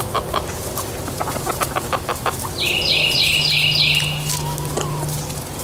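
A flock of chickens feeding on scattered treats on dry straw-covered ground: many small sharp taps of beaks pecking, with soft low clucking. A quick run of four high notes sounds about three seconds in.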